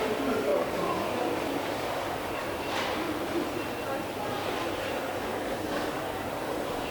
Soundscapes > Indoors
Shopping Mall
Old recording, made probably with phone, while shopping at the mall, most likely around February 2015 You can hear supermarket, the mall hallway and underground parkig lot sounds. Some highlights: #2:00 Supermarket PA, then some mic distortion #3:00 Waiting in line, then buying #5:20 Packing #6:00 Leaving supermarket, then mall hallway #6:40 Escalator ride to the underground parking lot
hall, shopping, mall